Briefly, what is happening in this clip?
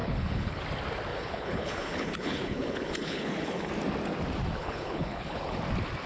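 Wind buffeting the microphone over the rush of choppy river water.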